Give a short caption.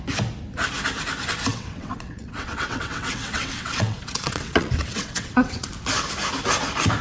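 Sandpaper rubbed back and forth along the edge of a copper etching plate: a rasping scrape in repeated strokes with short pauses, smoothing the sharp edge.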